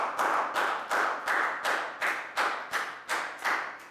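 Hands clapping in a steady rhythm, about three claps a second, in praise of the students' work; the clapping stops shortly before the end.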